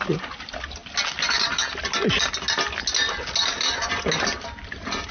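Metal clinking and rattling from an aluminium dog-crate door and a brass leash snap hook being clipped to a ring on a vehicle, in a string of short sharp clicks. A short falling voice-like sound comes about two seconds in.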